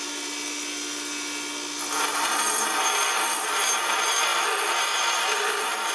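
Bench grinder running with a steady hum; about two seconds in, the forged steel of a hardy cut-off tool is pressed to the wheel and a louder grinding hiss takes over as its cutting edge is ground.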